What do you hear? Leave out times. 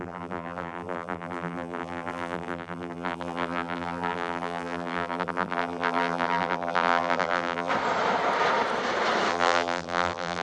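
Airbus A330-200 jet airliner on final approach with gear down, flying past low with its engines running.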